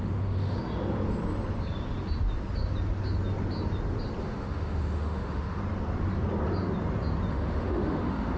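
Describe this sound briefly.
Outdoor ambience by a town river: a steady low rumble, with short high chirps coming in quick runs and a few small knocks.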